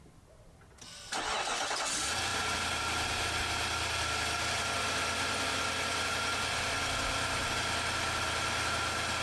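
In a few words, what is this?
car engine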